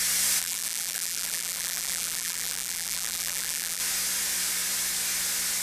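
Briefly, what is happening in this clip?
Fog machine firing: a loud hiss of fog jetting out over a steady buzz from its pump.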